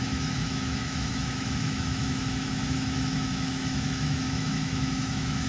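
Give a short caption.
A steady machine hum with a constant tone, unchanging throughout, with a few faint clicks of small carburetor parts being handled.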